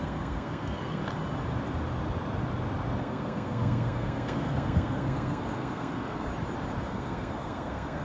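Steady low rumble of distant vehicles with a low hum underneath, no single event standing out.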